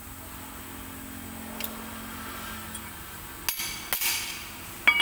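Hammer striking a metal pin on a car's drum brake shoe: three blows in the second half, the last one ringing.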